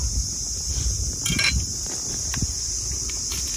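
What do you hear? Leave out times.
Steady high-pitched insect drone.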